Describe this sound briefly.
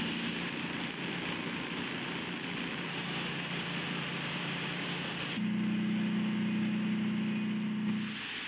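High-pressure hose washing mud off machinery and a concrete floor: a steady hiss of spray over a constant machine hum.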